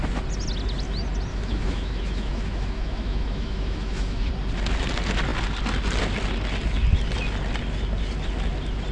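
Steady outdoor background noise with a bird chirping briefly about half a second in. Around the middle a plastic bag crinkles for a couple of seconds while dry bait flour is handled.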